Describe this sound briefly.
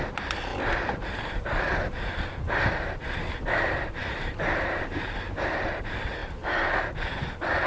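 A cyclist breathing hard under exertion.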